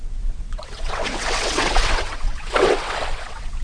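A small four-foot cast net thrown for distance, with a long rushing swish about a second in as the net and its long hand line fly out, then a shorter burst near three seconds. A steady low wind rumble runs underneath.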